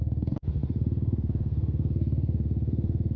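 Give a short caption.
Quad (ATV) engine running through its aftermarket exhaust pipe while it bogs through deep water, revving up in short bursts a few times and settling back between them.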